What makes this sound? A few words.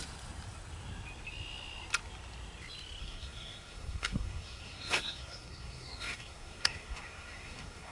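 birds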